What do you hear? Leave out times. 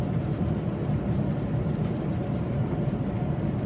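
Steady cabin noise inside a Boeing 787-9 airliner in flight: an even low rush of airflow and engine drone, with a few faint steady hum tones above it.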